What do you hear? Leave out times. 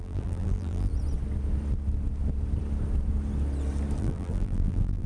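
Boat's outboard motor running steadily under way, a constant low drone, with wind buffeting the microphone.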